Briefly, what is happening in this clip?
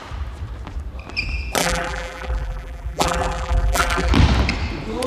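Badminton rally.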